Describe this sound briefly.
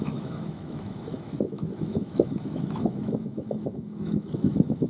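Irregular clicks, knocks and rattles from a Brompton Electric folding bike being ridden, over a low rumble of riding.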